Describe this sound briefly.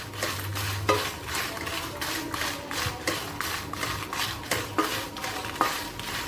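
Slotted spatula stirring dried red chillies in a metal kadai: a steady run of scrapes and clicks of the spatula against the pan as the chillies are roasted on a low flame.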